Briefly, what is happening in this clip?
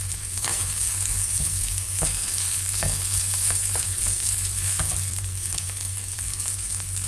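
Fried rice with carrot, prawns and egg sizzling steadily in a non-stick frying pan. A wooden spatula scrapes and taps the pan now and then, giving short clicks.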